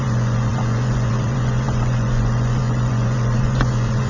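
Steady low electrical hum with hiss, and a few faint ticks.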